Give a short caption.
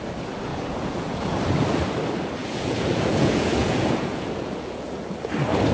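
Ocean waves washing in, swelling and ebbing several times.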